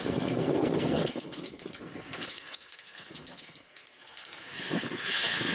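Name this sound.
snowboard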